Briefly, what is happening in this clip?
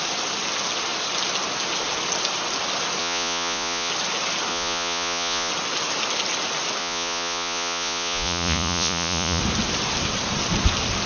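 Steady rain falling, an even hiss throughout.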